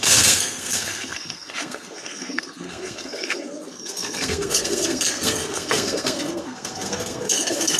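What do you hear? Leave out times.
Domestic pigeons cooing in a loft.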